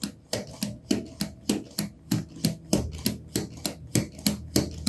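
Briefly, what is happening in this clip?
Plastic LEGO Technic mechanism clicking as it is hand-cranked.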